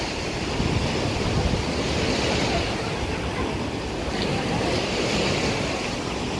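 Steady wind rushing over the microphone, mixed with the wash of river water. It cuts off suddenly to silence near the end.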